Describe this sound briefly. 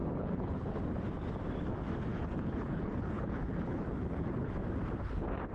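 Wind buffeting the microphone of a camera on a moving bicycle: a steady, loud rushing noise.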